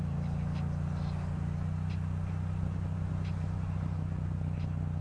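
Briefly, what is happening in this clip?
Yamaha MT-07's parallel-twin engine with an Akrapovic exhaust, running steadily at a constant cruising speed with no change in revs.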